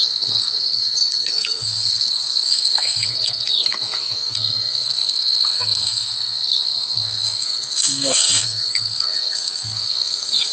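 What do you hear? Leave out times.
A steady high-pitched insect chorus, with faint scattered clicks over it.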